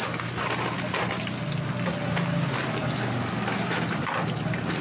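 Battered sandwich squares deep-frying in a wide wok of hot oil: a steady crackling sizzle, with a couple of sharp clicks near the end.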